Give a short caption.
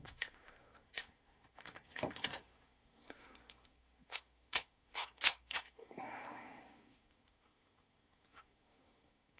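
A small padlock key and cutters being handled, freed from plastic packaging.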